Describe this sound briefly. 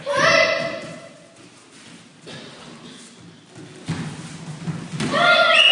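Two high-pitched children's karate shouts (kiai) during sparring.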